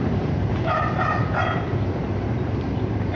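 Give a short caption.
A small dog barking in short, high yaps, about nine of them in three bunches, over a low background rumble of street traffic.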